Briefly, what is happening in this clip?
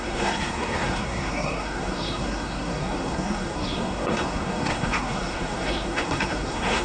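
Freshly poured silver sand-casting mold cooling on a firebrick as the binder burns off at the sprue.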